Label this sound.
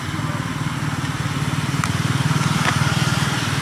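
vehicle engine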